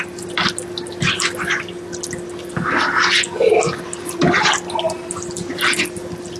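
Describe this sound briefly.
A large spoon stirring sloppy joe mixture (ground meat in ketchup sauce with green pepper) in a skillet: faint, irregular wet squishing, with a few sharp clicks of the spoon against the pan.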